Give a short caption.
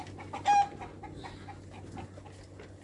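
Chickens clucking and calling now and then in short calls.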